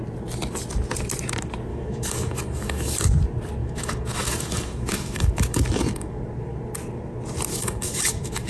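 Glossy trading cards being handled and flipped in the hands, with scattered sharp clicks and short rustling swishes. Near the end a card is slid into a rigid clear plastic toploader.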